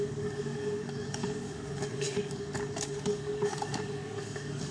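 Scissors snipping through the paper and tape wrapping of a small parcel, with the paper rustling and crackling in scattered short clicks over a steady low hum.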